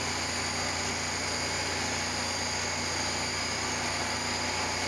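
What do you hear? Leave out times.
Haas TM-1 CNC vertical mill running under power, a steady mechanical whir and hum. High whines shift pitch several times, and a lower tone comes and goes, as the machine changes speed.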